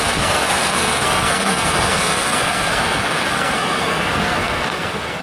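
Intermodal freight train rolling away on the rails, a loud steady rumble of wagon wheels that slowly fades as the tail end recedes. The sound cuts off abruptly about five seconds in.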